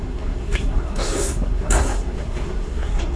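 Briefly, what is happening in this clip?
Eating spaghetti at close range: a fork clinking and scraping on a plate, with chewing and slurping of noodles in scattered short sounds over a low steady hum.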